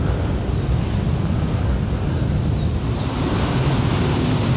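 Woodland outdoor ambience: a steady rushing hiss over a low rumble, with a few short, thin, very high peeps in the first three seconds. The hiss turns a little brighter about three seconds in.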